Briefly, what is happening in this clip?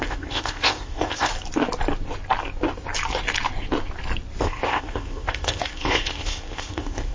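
Crunching and chewing of crispy fried chicken coated in cheese and chili sauce, picked up close by a lapel microphone: dense, irregular crackly bites and chews throughout, over a steady low hum.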